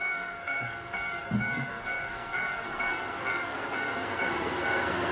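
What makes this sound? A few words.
diesel train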